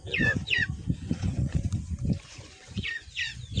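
A bird calling with short, sharp falling chirps: two near the start and three near the end. Low rustling and knocking runs underneath.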